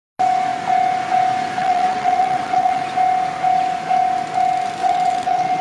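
Japanese railway level-crossing warning bell ringing a loud, even ding about twice a second, starting about half a second in. It signals that a train is approaching and the barriers are coming down.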